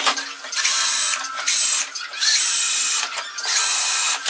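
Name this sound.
jigsaw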